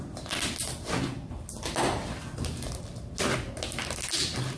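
A large mass of glitter slime kneaded and squeezed by hand: irregular wet squelches and crackling pops, the loudest about two seconds in and just after four seconds in.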